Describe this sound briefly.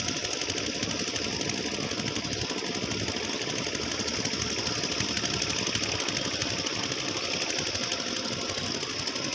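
Farm tractor's diesel engine running steadily with a regular knocking beat, working a muddy field.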